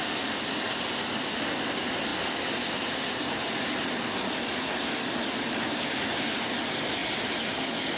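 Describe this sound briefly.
Narrow-gauge steam tank locomotive getting under way with its train.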